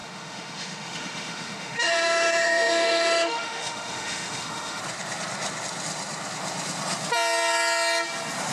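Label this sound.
train horn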